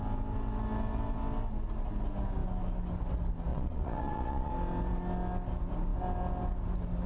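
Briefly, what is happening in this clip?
Mazda Miata race car's four-cylinder engine heard from inside the stripped cabin at full effort.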